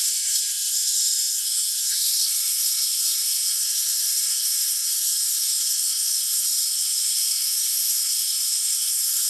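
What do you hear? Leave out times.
Metal lathe turning a cast aluminium billet, the cutting tool taking a cut: a steady high-pitched whine and hiss.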